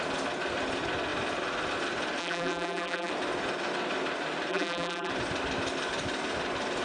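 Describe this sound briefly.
Electric DC motor of a converted chipper shredder running steadily, spinning the shredder rotor at about 1150 RPM on 12 volts during a first low-voltage battery test.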